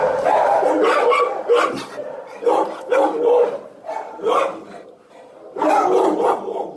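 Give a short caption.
A dog vocalizing close by.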